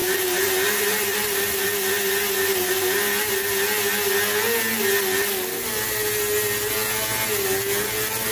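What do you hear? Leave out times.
Right-angle die grinder with a small sanding disc grinding down welds on a 1949 Chevrolet's steel body panel.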